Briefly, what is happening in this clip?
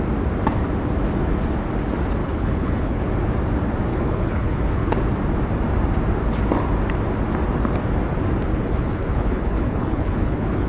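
Tennis rallies on a hard court.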